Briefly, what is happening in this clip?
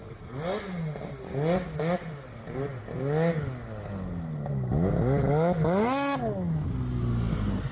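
Arctic Cat snowmobile engine revving in repeated short throttle blips as the sled works through deep drifts.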